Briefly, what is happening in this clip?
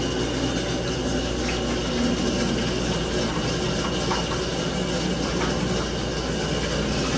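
Cooking-oil filtration machine's pump motor running with a steady hum while it pumps filtered fryer oil back into the fryer vat, the oil flowing in steadily.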